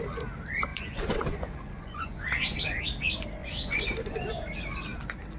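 A flock of house crows calling over one another while feeding, a jumble of short overlapping caws and squawks, busiest in the middle, with a few sharp taps.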